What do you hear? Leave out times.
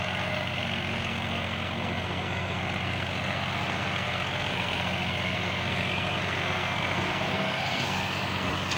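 Massey Ferguson 260 tractor's three-cylinder diesel engine running steadily under load while hauling a heavily loaded sugarcane trolley.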